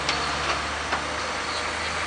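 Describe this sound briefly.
Steady city road-traffic noise.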